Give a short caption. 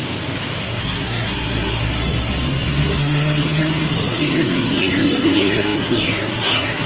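Outdoor ambience: a bird repeating short down-slurred chirps throughout, with a few higher chirps.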